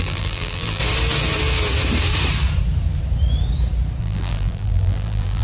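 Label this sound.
bird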